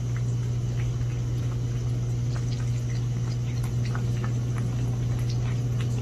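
Cat drinking from a ceramic water bowl: soft, irregular little lapping and dripping clicks, over a steady low hum.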